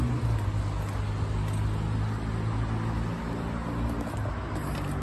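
Ford Transit van's diesel engine idling, a steady low hum. A short knock near the end.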